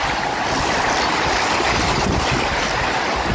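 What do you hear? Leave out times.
Wind buffeting the microphone and small waves washing over shallow sea water.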